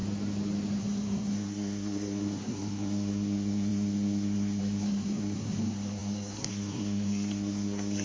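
Steady low mechanical hum at a constant pitch, like an engine running at idle. A few faint, short high chirps come near the end.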